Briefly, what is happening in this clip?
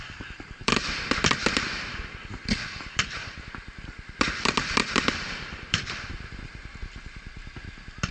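Fireworks display: clusters of sharp bangs as aerial shells burst.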